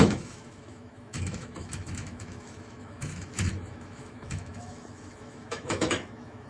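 Metal loaf pan knocking and clicking against a wire cooling rack and stainless steel counter as a baked loaf is turned out of it. Three sharp knocks come in quick succession at the start, followed by scattered lighter taps and clicks.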